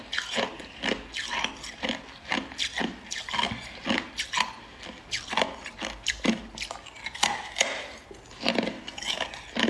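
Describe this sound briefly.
Clear hard ice being bitten and chewed close to the microphone.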